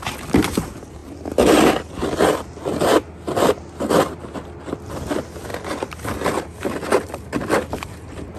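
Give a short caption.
Irregular crunching and scraping of packed snow underfoot: footsteps on a snow-covered wooden deck.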